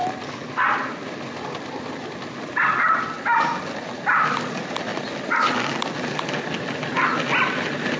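A dog barking: about seven short barks at irregular intervals, some in quick pairs.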